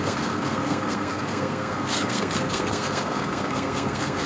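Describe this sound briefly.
Paintbrush stroking and dabbing paint onto paper.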